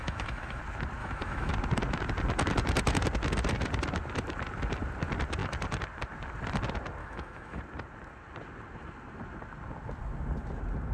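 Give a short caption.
Strong wind buffeting the microphone.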